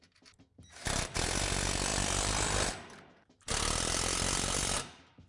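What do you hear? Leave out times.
Small metal clicks as fastener hardware is handled.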